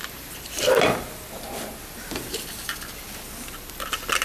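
A single loud clatter of serving dishes about a second in, then quieter room noise with a few faint clicks of plates and cutlery.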